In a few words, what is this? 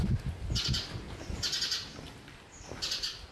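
birds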